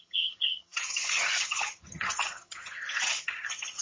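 Rustling and crackling of a cast net being pulled and handled by hand as fish are worked out of the mesh, with irregular sharp crunches. A bird chirps three times in the first second.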